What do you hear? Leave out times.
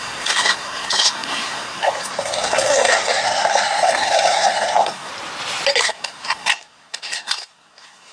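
Metal bottle and metal camp mug clinking and knocking as the bottle is handled and lifted out of the mug.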